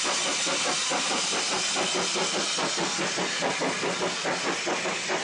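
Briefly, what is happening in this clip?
Hunslet 0-6-0 saddle-tank steam locomotive working past close by, with a quick, even exhaust beat over a steady hiss of steam.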